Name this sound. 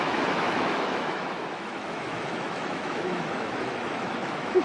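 river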